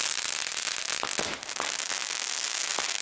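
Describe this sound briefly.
Feuersturm crackling comet batteries firing. The comets go up with sharp pops, one after another, and their crackling tails make a dense continuous crackle.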